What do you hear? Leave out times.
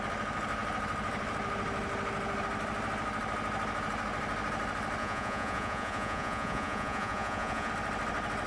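Flight-line equipment engine idling with a steady hum and a few constant tones.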